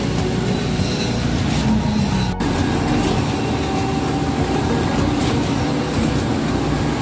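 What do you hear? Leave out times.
Putzmeister truck-mounted concrete boom pump running steadily while pumping concrete, its diesel engine working under load.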